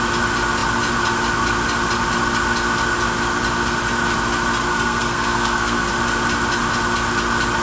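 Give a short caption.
A steady hum of several held tones, one low and one higher, with a fast, even ticking running through it.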